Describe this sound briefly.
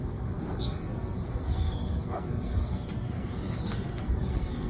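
Amazon parrot eating dried fruit from a bowl.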